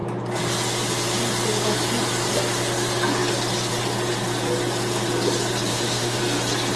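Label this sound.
water tap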